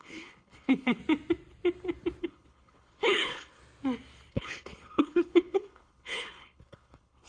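A person laughing in several runs of short, quick pulses, with breathy bursts in between.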